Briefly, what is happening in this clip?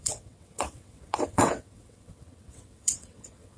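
Bonsai scissors snipping: a string of short, sharp snips spaced unevenly.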